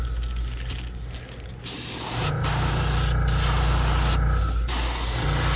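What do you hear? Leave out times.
Airbrush spraying paint onto crankbait lure bodies, a steady hiss broken by short pauses as the trigger is let off.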